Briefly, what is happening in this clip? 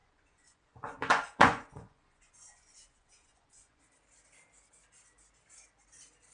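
A metal two-stroke oil pump body being handled.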